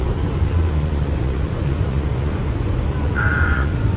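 Steady low outdoor rumble, with one short, high, clear bird-like call about three and a half seconds in.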